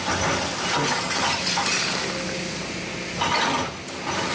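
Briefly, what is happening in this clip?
Kobelco hydraulic excavator's diesel engine running steadily while its steel bucket digs into broken stone, rocks clattering, scraping and cracking against the bucket and each other.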